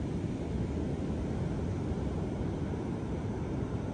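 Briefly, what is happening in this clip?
Surf breaking along a sandy beach, a steady low rumble of waves with wind blowing on the microphone.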